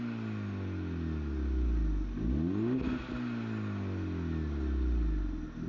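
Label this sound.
car exhaust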